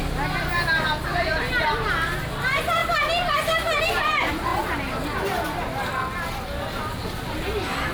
龜山區中和南路, Taoyuan City - traditional markets
Traditional market, vendors peddling, traffic sound